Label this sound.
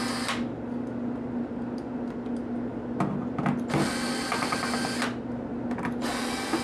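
electric screwdriver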